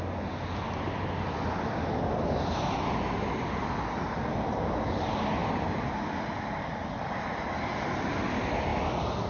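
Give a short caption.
Road traffic going by.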